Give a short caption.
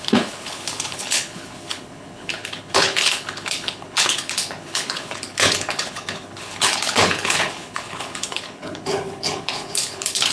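Irregular clicks and taps of plastic as a washing machine's replacement circuit board is handled and pressed into its plastic control-panel fascia.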